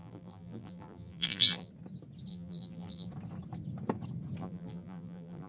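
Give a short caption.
Penned quail calling.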